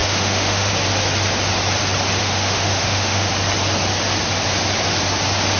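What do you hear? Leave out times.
Fountain jets splashing down into a pool: a steady rush of falling water, with a low steady hum beneath it.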